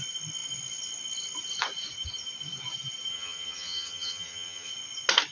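Crickets trilling steadily in a continuous high-pitched drone. There is a faint click about one and a half seconds in and a sharp, loud knock near the end.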